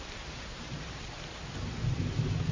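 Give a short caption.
Steady rain falling.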